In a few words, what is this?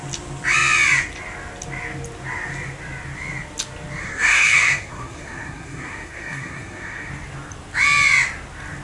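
bird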